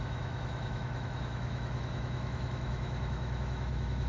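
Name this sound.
truck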